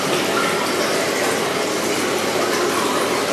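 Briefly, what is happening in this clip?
Indoor water-wall fountain: water sheeting down a tall glass panel in a steel frame, a steady, even rush of falling water.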